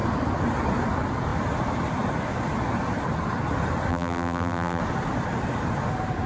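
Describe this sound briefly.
Several parked fire trucks idling together in a steady rumble with a low engine hum.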